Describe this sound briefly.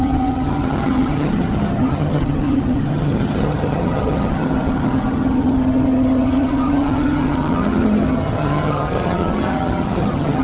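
BMW E46 M3's S54 straight-six at full track pace, heard from inside the stripped, caged cabin. The engine note climbs in pitch under acceleration and drops back several times as the car shifts and slows for corners.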